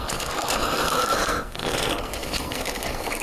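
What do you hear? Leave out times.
Clear plastic bag crinkling as it is handled, with many small clicks from the plastic model-kit parts trees inside knocking together.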